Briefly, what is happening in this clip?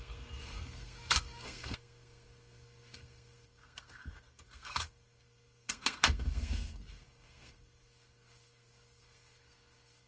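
Camcorder being handled: sharp clicks and clacks from its cassette compartment.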